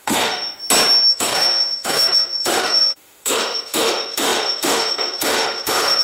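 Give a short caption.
Hammer blows on a steel door hinge pin of a 1997 Chevy S-10 pickup, driving the pin home through new hinge bushings.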